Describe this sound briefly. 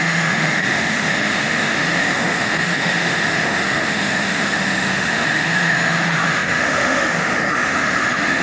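Engine of a self-propelled pistachio shaker-catcher harvester running loud and steady.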